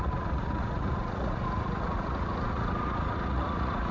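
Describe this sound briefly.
Motorcycle riding through road traffic: a steady engine and road rumble.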